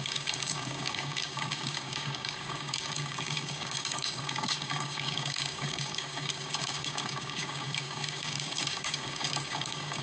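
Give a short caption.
Fire crackling.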